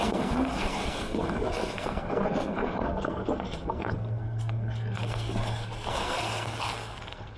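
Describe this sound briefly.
Dirwin Pioneer 26x4 fat-tire e-bike being ridden over sticks, roots and leaf litter: tyres rolling and crunching through the leaves.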